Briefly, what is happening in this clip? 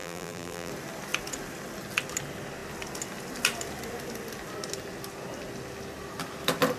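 Kitchen scissors snipping fresh coriander leaves over a kadai.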